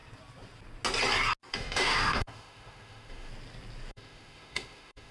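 A utensil scraping and stirring pasta in a metal frying pan, in two short bursts of scraping about a second in, with a light click near the end.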